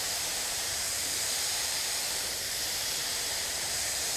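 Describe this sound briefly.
Compressed-air gravity-feed spray gun hissing steadily as it lays a semi-wet coat of clear coat on a car body panel.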